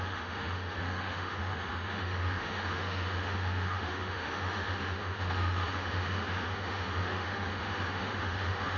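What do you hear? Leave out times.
A car's engine and tyre noise at motorway speed, heard from inside the car: a steady low hum with road roar over it, slowly getting louder.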